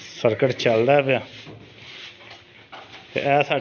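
A man speaking in two short stretches, near the start and again near the end, with quieter background noise between.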